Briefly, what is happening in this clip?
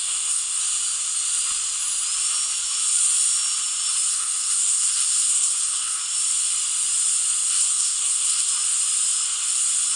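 High-speed dental handpiece (drill) running steadily, its bur cutting away the head of a stripped Straumann implant occlusal screw.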